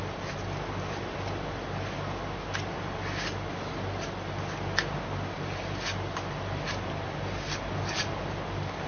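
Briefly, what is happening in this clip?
Palette knife scraping and spreading joint compound through a stencil: a run of short scrapes at irregular intervals over a steady low hum.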